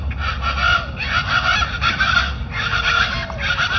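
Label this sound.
chachalaca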